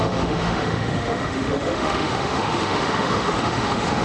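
Mil Mi-24 Hind attack helicopter flying low overhead: a loud, steady rotor beat over a continuous turbine whine.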